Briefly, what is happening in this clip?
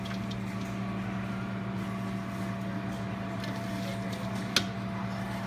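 Steady low machine hum of commercial kitchen equipment.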